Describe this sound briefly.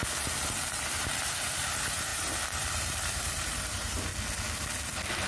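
Water just poured into hot oil and fried onions in an iron karahi, sizzling hard while a metal spatula stirs and taps the pan.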